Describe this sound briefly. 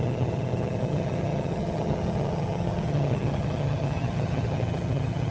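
Piper Arrow's engine and propeller heard from inside the cockpit on final approach.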